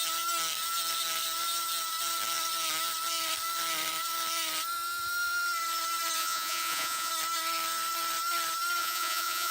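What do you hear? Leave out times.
Small handheld rotary tool running at a steady high whine, its spherical burr grinding into a resinous pine knot with a faint rasp. It is fairly quiet throughout.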